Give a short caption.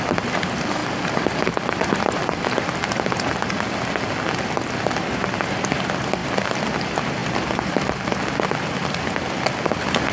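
Steady rain falling on a pond's surface and the grass and leaves along its bank, with many sharp, separate drop taps close by.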